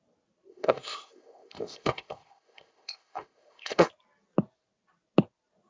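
A series of about ten sharp knocks and clicks at irregular intervals, the first a longer scraping burst and the loudest about three and a half seconds in.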